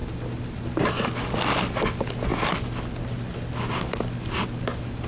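Close handling noise: rustling with a few sharp knocks and clicks, bunched in the first half and again briefly later, over a steady low hum.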